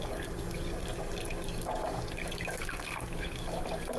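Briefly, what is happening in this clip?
Water poured faintly from a glass pitcher into a blender jar over soaked, peeled almonds.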